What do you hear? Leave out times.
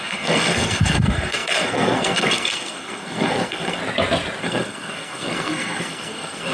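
A metal spoon scraping and tapping in plastic cups as salt and seasoning are scooped into a cooking pot.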